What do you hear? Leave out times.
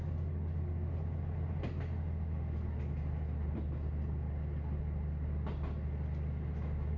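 KiHa 54 diesel railcar running, heard from on board.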